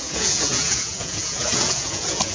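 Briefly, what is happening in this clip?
Forest ambience.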